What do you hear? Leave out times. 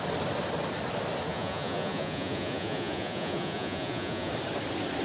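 Cascade pouring into a rock pool.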